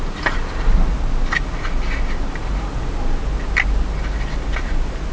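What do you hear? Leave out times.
Pieces of a wooden construction kit helicopter being handled and fitted together: faint, irregular clicks and light taps of thin wood.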